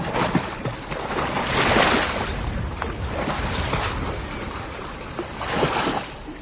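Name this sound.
elephant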